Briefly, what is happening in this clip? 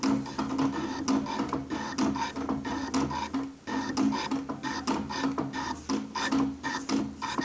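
Beaver VBRP milling machine running, its cutter machining a welded cast aluminium plate with a steady hum and a dense scratchy cutting noise.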